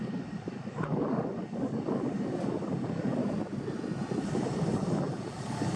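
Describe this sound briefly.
EMD SD70ACe diesel-electric locomotive approaching and growing louder.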